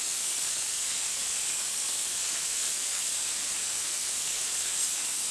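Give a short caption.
Loud, steady rushing hiss of airflow over a wing-mounted camera on an aircraft in flight, with no change throughout and no engine note standing out.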